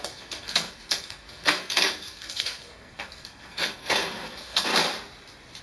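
Plastic paper-input trays of an HP OfficeJet Pro 7730 printer being handled: a tray is slid and pushed shut while a cardboard insert is pulled out, giving a run of knocks, clacks and scraping.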